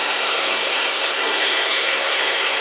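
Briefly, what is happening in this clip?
Bavelloni CR 1111 straight-line glass edging machine running: a steady, even rush from its spindle motors, with two faint clicks.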